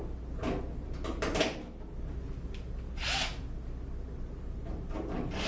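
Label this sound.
power drill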